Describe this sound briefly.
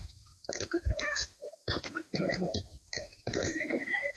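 Footsteps crunching and scuffing on a dirt footpath strewn with cut leaves and stalks, heard as irregular crackles and soft thuds, with rustling in between.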